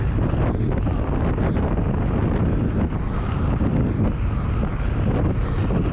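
Wind rushing over a GoPro's microphone as a mountain bike descends a dirt trail, mixed with the rumble of the tyres on the ground and a few knocks from bumps.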